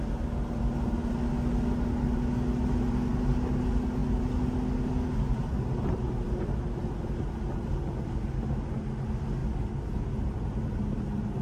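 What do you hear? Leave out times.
Car driving at cruising speed: a steady engine drone mixed with road noise, its pitch stepping and gliding slowly now and then as the revs change.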